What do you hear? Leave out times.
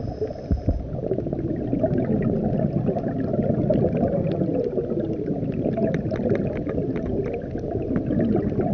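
A scuba diver's breathing heard underwater: long spells of rumbling, gurgling exhaust bubbles.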